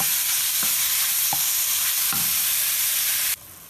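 Diced chicken thighs frying in hot bacon grease in a cast iron pot, sizzling steadily, with a few light knocks of a wooden spatula stirring them. The sizzle cuts off suddenly about three and a half seconds in.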